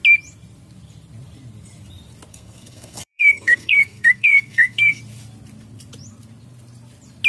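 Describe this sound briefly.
Tailorbird (prenjak coki) calling loudly: short, sharp notes repeated in clusters of two or three, breaking into longer runs of about ten in quick succession, with a brief higher trill now and then. A low steady hum runs underneath.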